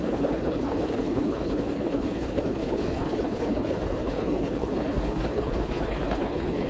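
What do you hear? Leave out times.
Steady rumble of a moving passenger train's steel wheels on the rails, picked up from the open rear platform of the last car, a 1928 Pullman private car. It keeps an even level throughout, with no horn or braking.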